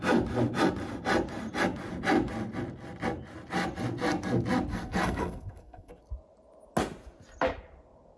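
Hand saw cutting through a wooden roof board in steady back-and-forth strokes, about two to three a second, stopping about five seconds in; two sharp knocks follow near the end.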